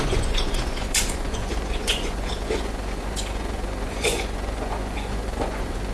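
A person taking long drinks from a mug: scattered soft gulps and wet mouth clicks, the clearest about one and four seconds in.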